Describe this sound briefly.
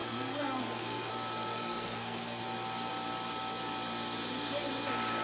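Dyson V11 Animal cordless stick vacuum running on carpet, picking up spilled cream of wheat. It comes on suddenly and holds a steady whine with several fixed tones.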